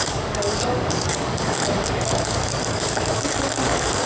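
Two stick-welding (MMA) arcs burning side by side on 4 mm electrodes from Protech MK200 and Jacpro MMA 325 mini inverter welders, a steady crackling and spitting with sharp spatter pops. The arcs strike right at the start.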